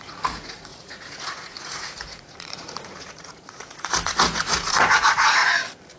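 Crinkling and rustling handling noise, with a louder stretch of rapid crinkling about four seconds in, then a few short beeps at the very end.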